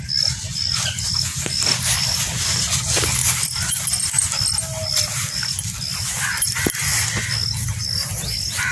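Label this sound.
insect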